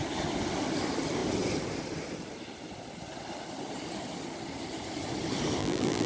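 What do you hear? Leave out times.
Surf on a sandy beach: small waves breaking and washing up the sand.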